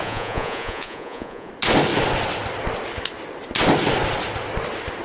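Three rifle shots from a Palmetto State Armory PSAK-47 AK in 7.62×39, about two seconds apart, each trailing off in a long echo.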